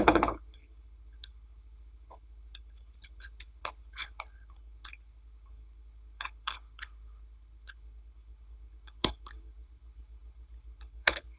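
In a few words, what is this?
slime handling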